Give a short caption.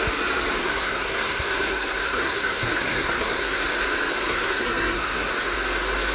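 Handheld hair dryer blowing on a man's hair.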